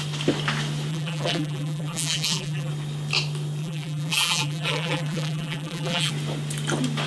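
Slurping and chewing of ramen noodles from a bowl, in short, scattered bursts, the loudest slurp about four seconds in, with a few light clicks of the fork against the bowl. A steady low hum runs underneath.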